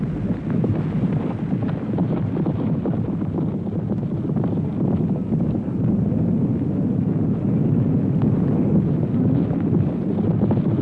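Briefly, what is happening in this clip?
A herd of horses galloping, a steady rumble of many hoofbeats.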